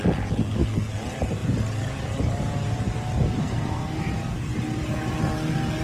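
Formula 1800 open-wheel race cars with 1.8-litre engines running at speed around the oval, heard from a distance. Their engines make a steady drone whose pitch glides slowly up and down as the cars circulate.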